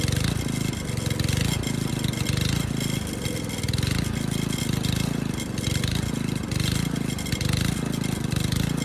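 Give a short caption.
Small gasoline engine of a Yard Machines 8-ton compact log splitter running just after a choked cold start.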